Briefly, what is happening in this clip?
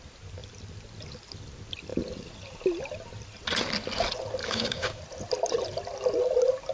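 Underwater sound picked up by a submerged camera: irregular water movement with trickling and pouring sounds.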